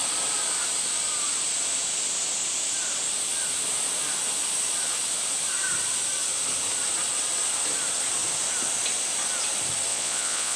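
Steady, high-pitched drone of a summer cicada chorus.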